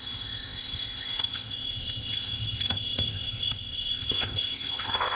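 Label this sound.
kayak paddle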